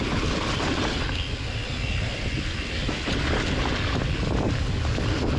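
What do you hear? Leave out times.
Wind rushing over the microphone of a camera carried on a mountain-bike ride: a steady rush and low rumble, with scattered short clicks and rattles.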